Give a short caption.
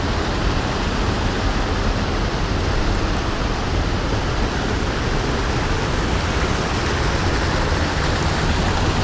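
Two small waterfalls pouring down a mossy rock face into a shallow pool.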